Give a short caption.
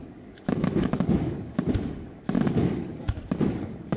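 Aerial firework shells bursting with crackle.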